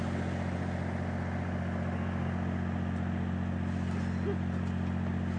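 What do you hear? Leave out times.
A machine running steadily with a loud, unchanging low hum, like an engine idling.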